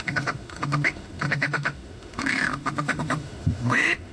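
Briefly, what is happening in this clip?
Handheld duck call blown as duck quacks.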